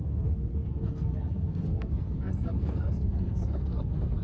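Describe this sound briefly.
Airliner cabin noise: jet engines running with a dense low rumble and a steady held tone.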